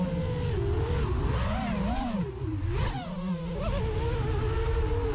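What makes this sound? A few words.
drone motors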